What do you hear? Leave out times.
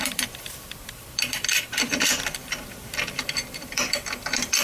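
Metal hardware, screws, bolts and steel brackets, clinking and rattling as it is handled and fitted together, in irregular clusters of sharp clicks.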